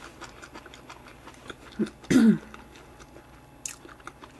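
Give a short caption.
Close-up mouth sounds of someone chewing soft chocolate cream cake: many small, wet clicks and smacks.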